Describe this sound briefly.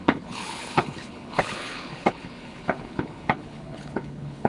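Footsteps climbing concrete stairs.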